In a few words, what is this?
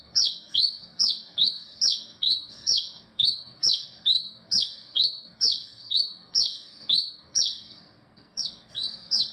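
sunbird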